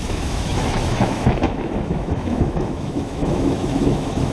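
Heavy rain mixed with hail pouring down onto pavement, a loud, steady hiss with a deep low rumble underneath.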